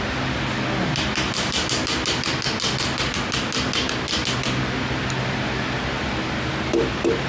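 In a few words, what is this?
ratchet wrench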